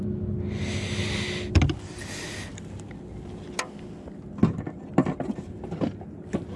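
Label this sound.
trolling motor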